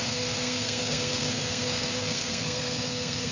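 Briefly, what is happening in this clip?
Spaghetti with canned tuna sizzling in a hot frying pan as it is stirred.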